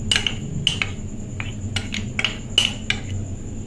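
Steel spoon clinking against small glass bowls while stirring custard powder into milk: a string of light, irregular taps, the loudest about three seconds in.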